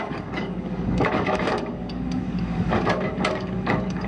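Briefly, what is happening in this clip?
Cat 312 hydraulic excavator's diesel engine running steadily under load, with repeated metal clanks and knocks as the bucket digs into the soil.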